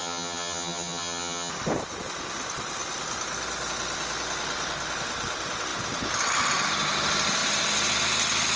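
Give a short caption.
John Deere 4440's turbocharged six-cylinder diesel engine idling steadily.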